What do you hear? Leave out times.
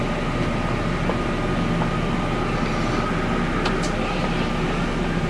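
Scania K410IB bus idling, heard from inside the stationary passenger cabin as a steady low hum with a faint high whine; the bus has only just been started. A few faint clicks along the way.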